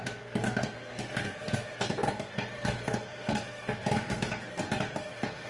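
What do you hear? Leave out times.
Theater-style kettle popcorn machine popping corn in coconut oil: rapid, irregular pops over a steady low hum from the machine.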